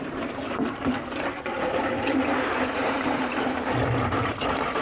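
Used engine oil from the first flushing cycle pouring and trickling steadily into a container, with a light knock about a second in.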